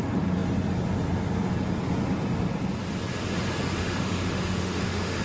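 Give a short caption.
Steady drone of a de Havilland Canada DHC-3 Otter float plane's engine and propeller in cruise flight, heard from inside the cabin as a low, even hum under a rushing hiss.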